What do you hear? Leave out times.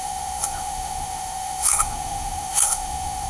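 Computer mouse clicking: about a dozen short, sharp clicks, some in quick pairs, spread unevenly, over a faint steady high hum.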